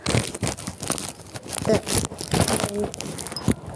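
Irregular rustling and crackling with sharp clicks, handling noise of a phone rubbing against its microphone.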